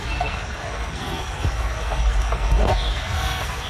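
River water lapping and trickling around a paddleboard, with a few light knocks, the loudest about three seconds in, over a low steady rumble.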